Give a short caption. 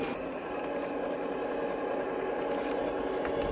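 Simulated big-rig diesel engine sound from a GT Power multi-function sound unit, playing through the speaker of a Tamiya King Hauler RC truck and running steadily as the truck drives, with the scrape and crunch of its tyres over dirt and gravel.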